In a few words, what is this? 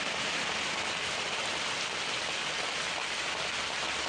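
rain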